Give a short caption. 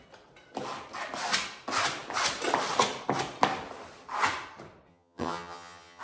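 Vinyl wallpaper being pressed and smoothed onto the wall by hand and with a plastic smoother: a run of short brushing, rustling strokes of the hand and tool over the paper.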